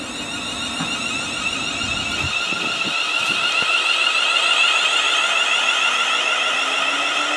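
ScotRail Class 380 electric multiple unit pulling into the platform, giving off a steady, piercing high-pitched squeal that grows louder toward the middle. A few low knocks come from the wheels about two and a half to three and a half seconds in, and a low whine rises in pitch near the end.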